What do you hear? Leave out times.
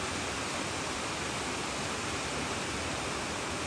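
Heavy rain falling on a tin roof.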